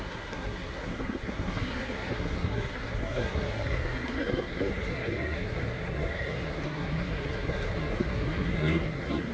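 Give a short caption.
Two-stroke engine of a 1984 surf jet running.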